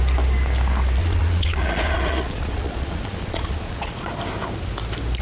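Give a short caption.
Close-miked chewing, with scattered soft clicks and scrapes of a fork and spoon in a bowl of coconut curry.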